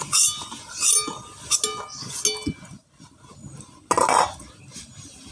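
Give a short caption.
Steel spatula clinking and scraping against a steel karahi and a steel bowl as fried fritters are lifted out of the oil: a string of sharp, ringing metal clinks.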